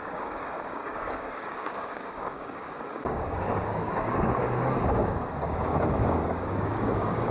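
A gear sled scraping as it is dragged across bare ice. About three seconds in, a Chevrolet Niva's engine takes over, running and revving harder, its pitch rising near the end, as the car tries to get out of the broken ice it has fallen into.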